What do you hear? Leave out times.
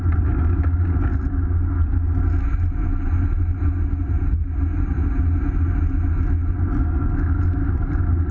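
Steady wind rush over a bike-mounted action camera's microphone, mixed with tyre and road noise from the bicycle rolling along; loud and unbroken.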